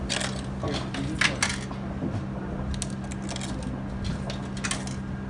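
Coins pushed one after another into a vending machine's coin slot, clinking and rattling through the coin mechanism in a string of sharp clicks, over a steady low hum. The credit stays at 20 yen: the coins are 1-yen coins, which the machine rejects, dropping them through to the return cup.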